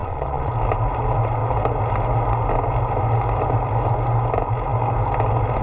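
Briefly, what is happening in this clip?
Steady rumble of a bicycle rolling along a paved path, with tyre and wind noise picked up through a handlebar-mounted GoPro action camera.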